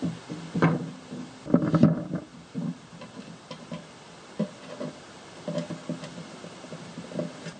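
Irregular knocks, clicks and short scrapes as a sheet-metal-clad wooden gun stock is handled on a wooden workbench and a screwdriver works screws into it. The loudest clunks come about half a second in and again about one and a half seconds in.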